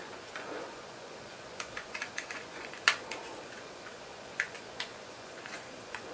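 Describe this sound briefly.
Irregular sharp clicks and taps of hard 3D-printed plastic parts being handled and fitted together, brackets and small pins knocking against the assembly.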